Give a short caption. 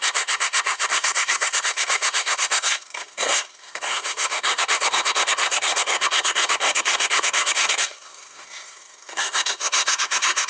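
100-grit sandpaper rubbed by hand along a soft cedar board in quick back-and-forth strokes.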